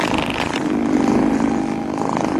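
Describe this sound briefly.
Handheld percussion massage gun running with a steady motor hum while pressed against a cat.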